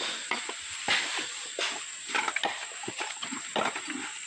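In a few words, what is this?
knocking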